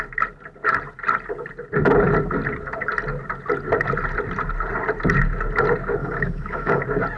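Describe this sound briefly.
Water lapping and gurgling against the hull of a Laser sailing dinghy sailing in light air, with many small ticks and splashes.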